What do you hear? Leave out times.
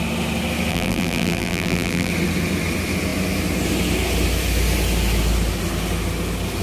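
Diesel engines of loaded trucks running slowly uphill on a wet road, a steady drone under the hiss of heavy rain and tyre spray.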